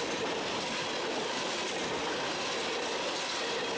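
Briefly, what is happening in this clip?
Empty steel coal hopper cars of a freight train rolling past close by, their wheels clacking steadily over the track.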